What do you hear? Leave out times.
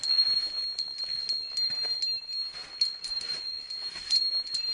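A small bell, likely a bear bell carried by the walker, jingling in a steady rhythm in time with footsteps on a dirt and gravel path.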